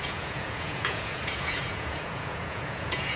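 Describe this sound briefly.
Metal ladle stirring chopped chicken gizzard and liver in a stainless steel pot.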